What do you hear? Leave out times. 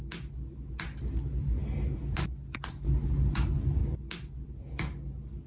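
Close handling of a small metal enamel pin.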